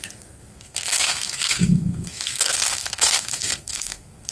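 Small plastic sachets of diamond-painting resin drills crinkling as they are handled, in several short, irregular bursts with quiet gaps between.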